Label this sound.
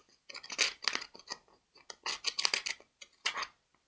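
gift card scratching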